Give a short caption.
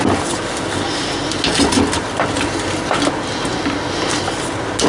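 Irregular clicks, scrapes and knocks of a screwdriver prising at the sawn-open rubber housing of a lightning arrester clamped in a vice, with occasional sharper clinks of the tool.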